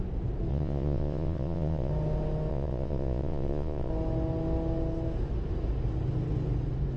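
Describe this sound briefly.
Ford Focus RS engine heard from inside the cabin, accelerating hard on track.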